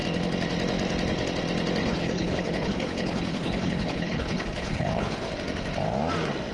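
Stihl BG55 two-stroke leaf blower engine idling steadily on a newly fitted aftermarket carburettor while its idle speed is being set. Near the end the throttle is blipped twice, each a short rev up and back down.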